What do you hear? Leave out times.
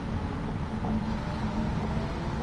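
Street traffic on a city avenue: a steady wash of tyre and engine noise.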